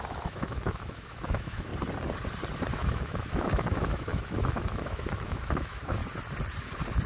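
Wind buffeting the phone's microphone aboard a moving pontoon boat, in irregular gusts over the low rumble of the boat underway.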